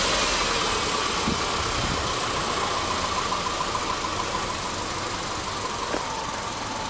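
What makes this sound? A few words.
car engine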